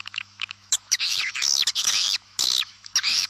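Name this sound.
swiftlet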